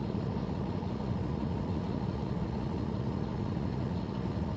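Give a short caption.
Caterpillar C13 diesel engine and ZF Ecomat automatic transmission of a NABI 40-SFW transit bus, heard from inside at the rear.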